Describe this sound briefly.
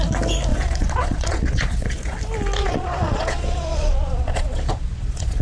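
Corgi mother licking a newborn puppy to clean it just after birth: faint, wet licking and mouth clicks.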